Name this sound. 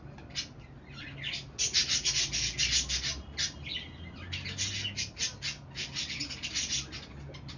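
budgerigar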